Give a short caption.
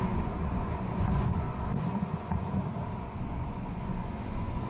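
Motorcycle engine running under way.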